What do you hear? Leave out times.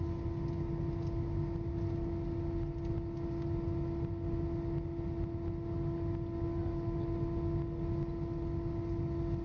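Airbus A319's jet engines running at idle, heard inside the cabin: a steady hum with a clear held tone over a low rumble.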